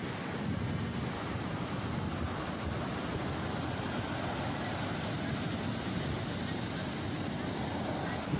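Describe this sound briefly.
Heavy sea surf breaking and washing up the shore in a steady rush, with wind on the microphone.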